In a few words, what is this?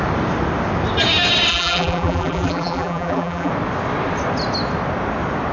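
animal call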